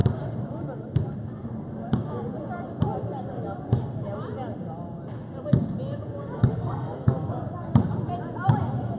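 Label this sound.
basketball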